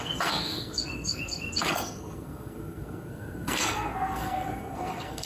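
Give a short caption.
Scattered clicks, knocks and rattles from the metal tube frame and fittings of a folding chaise lounge chair being handled and put together.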